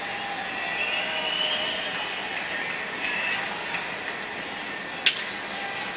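Ballpark crowd murmur from a baseball broadcast, played through a TV speaker, with one sharp crack of the ball at home plate about five seconds in.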